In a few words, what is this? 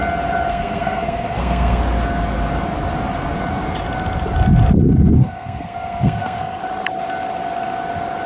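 siren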